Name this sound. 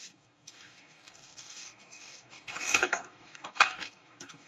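socket wrench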